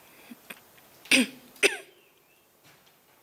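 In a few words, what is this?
cough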